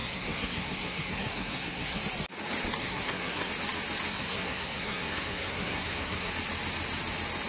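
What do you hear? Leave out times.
Band sawmill running steadily, its blade cutting a teak log lengthwise.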